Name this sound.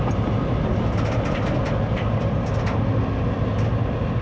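diesel locomotive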